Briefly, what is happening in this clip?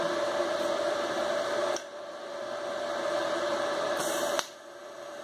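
Electric arc welding on the metal tubing of a swingarm.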